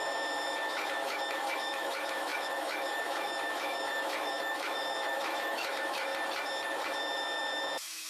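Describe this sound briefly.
Hydraulic forging press running as it squeezes a glowing canister billet at welding heat: a steady machine whine with a fast rattle.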